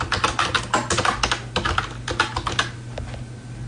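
Typing on a computer keyboard: a quick run of keystrokes that thins out about three seconds in.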